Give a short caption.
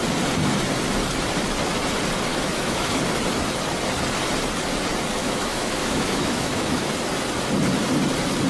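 Heavy rain pouring steadily.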